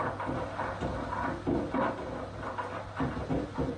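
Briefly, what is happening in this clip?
Siemens front-loading washing machine on a wool cycle.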